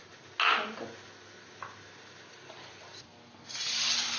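A stainless-steel bowl of rice is set down on a stone counter with one sharp clank and a brief ring about half a second in, followed by a few small clicks. About three and a half seconds in, a kitchen tap starts running steadily.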